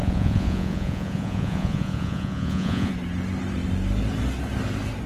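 Land Rover Discovery's engine pulling under load as the 4x4 climbs a muddy slope, with the revs rising a little about halfway through.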